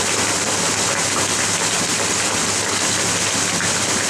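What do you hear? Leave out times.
Mathri deep-frying in hot ghee in a kadhai on low flame: a steady sizzle dotted with many small crackles and pops.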